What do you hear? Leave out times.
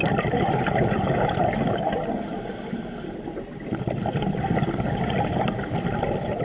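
Underwater sound of a scuba dive.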